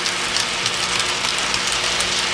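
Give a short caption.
Model train cars rolling past on the layout track: a steady hiss with a rapid, irregular patter of small metal wheels clicking over rail joints and turnouts, over a faint low steady hum.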